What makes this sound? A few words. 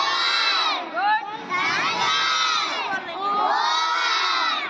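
children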